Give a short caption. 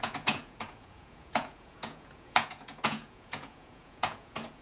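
Commodore 64 keyboard keys being typed on slowly and unevenly, single keystrokes clacking with short irregular gaps between them.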